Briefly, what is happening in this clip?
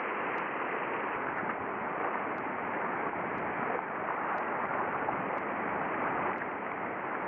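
Para Falls on the Caura River pouring in flood: a steady, even rushing of falling water.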